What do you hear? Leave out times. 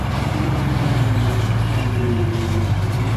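Diesel engines of heavy earthmoving machinery, a dump truck and excavator, running loud and steady, their pitch rising and falling as they rev under load.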